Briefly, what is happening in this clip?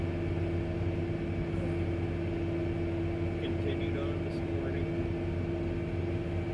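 Truck engine running steadily at cruising speed, heard from inside the cab, with a steady drone and tyre noise from the gravel road.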